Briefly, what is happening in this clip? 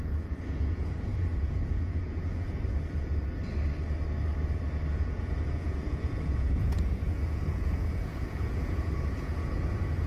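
Car driving fast on a packed-snow road: a steady, loud low rumble of engine and road noise.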